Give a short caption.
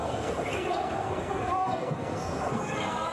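Basketball game sound in a gym: a ball bouncing on the hardwood court amid the voices of players and spectators, echoing in the large hall.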